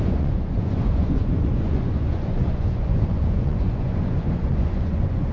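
Steady low rumble of a car driving, road and wind noise with no engine note standing out.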